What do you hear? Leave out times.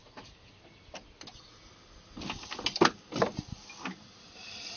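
Land Rover Freelander windscreen wipers running: scattered clicks.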